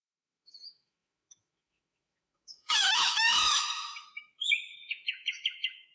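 Male green junglefowl crowing once, a short loud harsh call about two and a half seconds in, used as a lure call. A run of about eight quick, higher chirping notes follows it.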